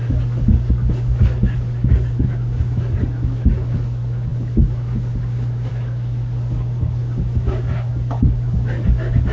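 A dog panting, with soft irregular thumps of feet moving on a carpeted floor over a steady low hum.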